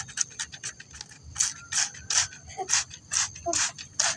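Hand spray bottle squirting a water-mixed fungicide in quick succession: each pull gives a short misting hiss, about two to three a second.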